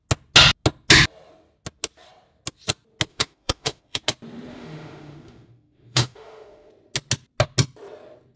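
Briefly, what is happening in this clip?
Small magnetic balls clicking sharply as they snap onto one another and onto the model, one after another at an irregular pace, sometimes in quick runs, with short pauses and faint handling rustle between.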